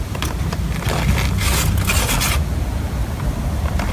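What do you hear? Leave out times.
Crumpled packing paper in a cardboard box rustling and crinkling faintly under a cat moving about on it, in irregular bursts.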